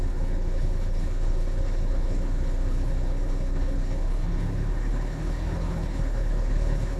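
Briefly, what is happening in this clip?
Vauxhall Corsa SRi's petrol engine running at low revs as the car reverses slowly into a garage, its note shifting slightly up and down.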